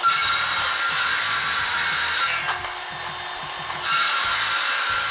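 Ryobi P506 18V brushed 5-1/2 in. cordless circular saw cutting 2x4 lumber, with a steady high whine during the cut. It goes quieter about two and a half seconds in and bites in loudly again about four seconds in.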